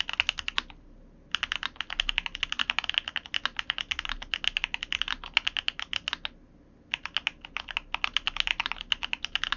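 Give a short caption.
Fast, continuous typing on an F1-8X custom mechanical keyboard fitted with lubed Drop Holy Panda X tactile switches on an FR-4 plate in a foam-dampened polycarbonate-bottom case.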